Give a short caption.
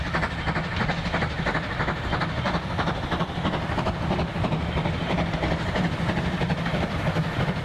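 LNWR 0-8-0 7F 'Super Dee' steam locomotive No. 49395 passing with a train of coaches.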